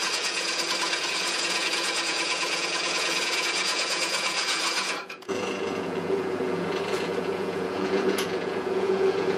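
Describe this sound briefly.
A wood lathe spinning an oak workpiece, with the steady hiss and rasp of a hand-held turning tool cutting the wood over the motor's hum.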